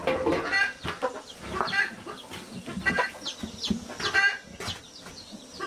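Chickens clucking, a short pitched call every second or so. A few sharp knocks and scrapes from handling pots and a bucket.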